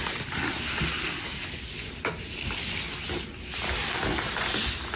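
Steam iron sliding over a fabric backdrop: a faint rubbing swish of the soleplate on cloth, with a few soft knocks and one light click about two seconds in.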